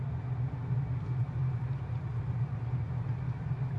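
Steady low hum of a kitchen appliance's fan running, with a wok of beef and cassava in coconut milk simmering under it.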